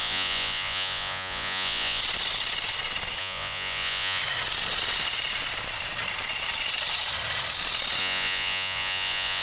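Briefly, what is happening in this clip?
Turning tool cutting the outside of a large wooden bowl spinning on a lathe: a steady hissing scrape as shavings peel off the wood.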